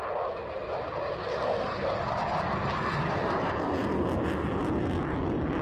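Aermacchi MB-339 jet aircraft flying a display overhead, their engines a loud, steady rushing noise that deepens about two and a half seconds in.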